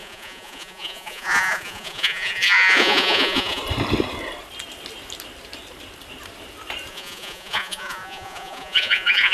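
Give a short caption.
House crows cawing now and then: several separate loud calls spread through.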